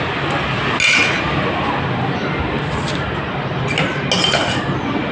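Steel spoon clinking against a vessel as cooked sabudana paste is scooped out and dropped onto a plastic sheet: one sharp clink a little over half a second in, then a few lighter clicks near the end.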